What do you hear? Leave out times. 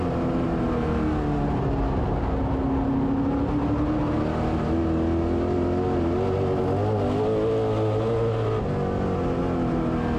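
Street stock race car's engine heard loud from inside the cockpit, lapping under racing load.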